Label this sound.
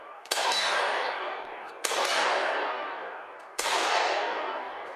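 rifle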